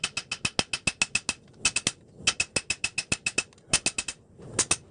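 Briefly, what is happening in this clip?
Hand hammer forging a red-hot leaf-spring knife blade on a cylindrical steel post anvil.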